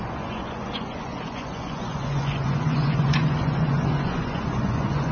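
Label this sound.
ambient noise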